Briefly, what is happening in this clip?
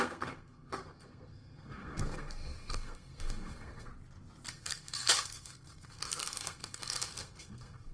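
Hockey card pack wrappers being torn open and crinkled by hand: irregular rustling broken by several short, sharp rips.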